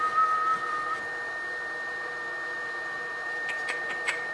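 A person whistling a few held notes, stopping about a second in. Near the end come a few light clicks of small wooden pieces being set down on the workbench.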